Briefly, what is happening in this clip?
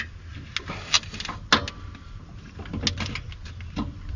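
Irregular sharp clicks and light metal clinks of an Allen key being worked on hex bolts.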